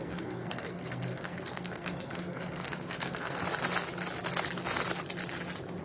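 Plastic seasoning sachets crinkling as they are torn open and emptied over instant noodles, a run of small crackles that grows densest about two and a half to four and a half seconds in.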